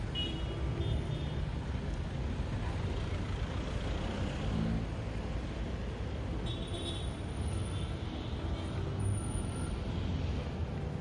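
Busy downtown street traffic: a steady din of passing cars, vans and motorcycle tricycles.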